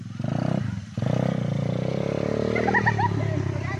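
A small ATV (quad bike) engine running under throttle as the ATV drives up a dirt track, its pitch rising slowly. It dips briefly about a second in, then picks up again.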